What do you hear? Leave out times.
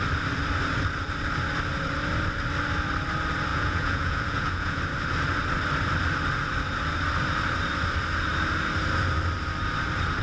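Motorcycle riding at speed, heard from a camera on the bike: a steady mix of engine and wind noise. Fainter engine notes from the surrounding sport bikes rise and fall underneath.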